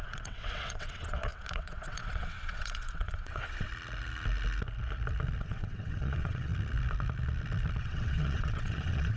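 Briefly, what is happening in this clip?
Steady low engine rumble of a vehicle on the move, with wind buffeting an outside-mounted camera's microphone.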